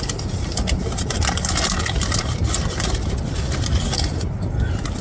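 Plastic Doritos chip bag crinkling and rustling as a hand reaches in and pulls out chips, with irregular crackles throughout over a low steady rumble.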